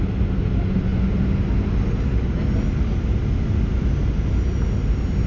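Steady cabin noise of a Boeing 737-800 on approach, heard from a seat by the wing: a low rumble of airflow and its CFM56 turbofan engines, with a low hum that fades about one and a half seconds in.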